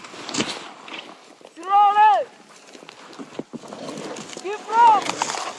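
Two drawn-out shouted calls, one about two seconds in and a shorter, higher one near five seconds: climbers calling to each other to direct the one on the rope. Between them, close rustling and small knocks of hands and rope against the dry mountain scrub.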